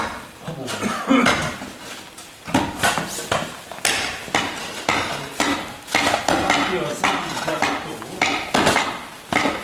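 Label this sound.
striking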